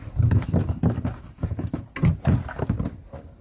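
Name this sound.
footsteps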